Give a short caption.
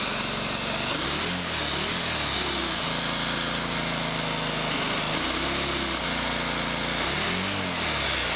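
GX200-clone single-cylinder engine with a 3D-printed Roots supercharger revving up and falling back several times in short throttle pulls, with fuel poured into the intake by hand. It makes some boost pressure at no load.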